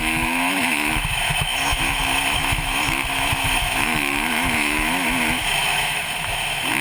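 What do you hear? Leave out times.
Kawasaki KX450 single-cylinder four-stroke motocross bike ridden hard, the engine revving up and dropping back again and again as it is shifted through the gears.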